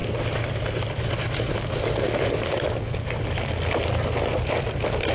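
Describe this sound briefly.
Handling noises from freeing a caught largemouth bass from tangled fishing line.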